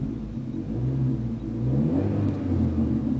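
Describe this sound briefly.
2005 GMC Canyon's 2.8-litre inline-four through a Flowmaster 40 series muffler on the stock piping, heard from inside the cab.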